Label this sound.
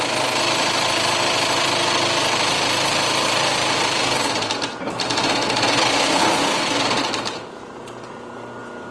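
embroidery machine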